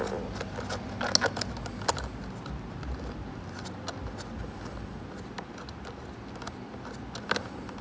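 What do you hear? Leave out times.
Small clicks and scrapes of hands handling plastic bumper parts while fitting a washer and screw into a mounting hole by hand, over a faint low hum.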